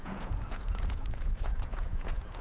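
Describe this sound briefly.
Wind buffeting the microphone with a loud, uneven rumble, over footsteps crunching on gravel.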